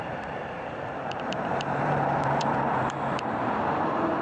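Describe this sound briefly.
Articulated lorry's diesel engine running at low speed as the lorry manoeuvres slowly through a tight junction, with steady street traffic noise.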